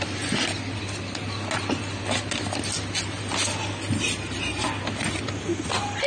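Small sharp clicks of a fingernail pressing on a paper sheet and cracking head lice, irregular and one at a time, with the loudest cracks about six seconds in.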